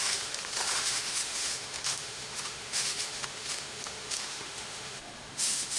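Scattered clicks and knocks of utensils and food handling in a snack-shop kitchen over a steady low hum, with a few sharper knocks near the end.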